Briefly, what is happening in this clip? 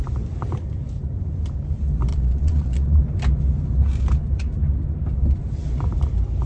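Inside a car driving slowly: steady low engine and road rumble, with scattered light clicks and creaks.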